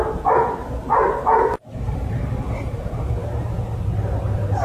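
A dog yipping in a run of short high calls during the first couple of seconds. After a sudden break there is a low steady rumble, with one more call near the end.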